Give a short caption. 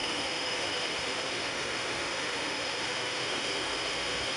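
Jet airliner engines running: a steady, dense noise with faint whining tones that glide up and down.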